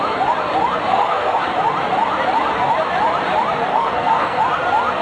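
Vehicle siren sounding in a fast yelp: quick rising sweeps, each snapping back down, about two and a half a second.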